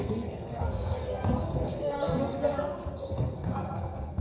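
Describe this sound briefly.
Basketball being dribbled and bounced on a hardwood gym floor during play, a run of sharp thuds echoing in a large hall, with indistinct voices of players and spectators throughout.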